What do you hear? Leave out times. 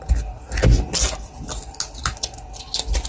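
Plastic packaging being opened and handled: a run of short, sharp crinkles and rips.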